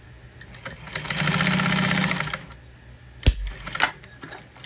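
Thor GC1541S industrial walking-foot sewing machine stitching vinyl and piping in a short, fast, even run of about a second and a half. About a second later come a sharp knock and then a click.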